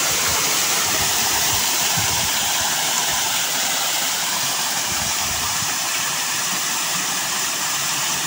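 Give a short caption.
Water spraying from an overhead pipe frame and splashing steadily into a concrete tank, a continuous even hiss, with a few soft low thumps scattered through it.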